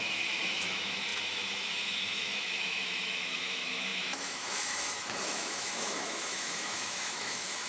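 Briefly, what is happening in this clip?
Gas cutting torch hissing steadily as it burns through steel, throwing sparks.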